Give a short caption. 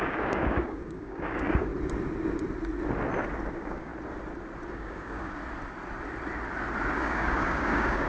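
Wind rushing over the microphone of a camera on a moving bicycle, mixed with road and traffic noise, rising and falling in gusts; a few faint clicks.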